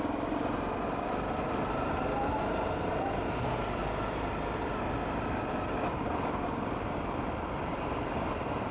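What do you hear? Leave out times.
Honda CRF250L's single-cylinder engine running under way, its pitch rising and falling with the throttle.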